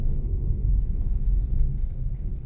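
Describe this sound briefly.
Steady low road and tyre rumble inside the cabin of a Mahindra e-Verito electric sedan driving slowly. There is no humming from the differential, whose oil has just been replaced; the driver calls the car free of any sound.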